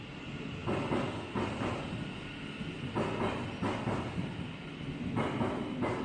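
Thameslink Class 700 electric multiple unit moving through an underground station platform, its wheels rumbling and clattering over the track, with a clack roughly every second as each bogie passes.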